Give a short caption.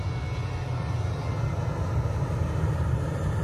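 Jet engines of a Lion Air twin-engine airliner at takeoff thrust during its takeoff roll: a steady roar with a heavy low rumble and a faint high whine, swelling slightly.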